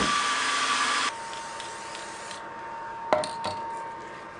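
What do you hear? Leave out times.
Belt grinder running with a pattern-welded steel pommel block ground against its abrasive belt, a steady loud grinding noise that changes abruptly several times.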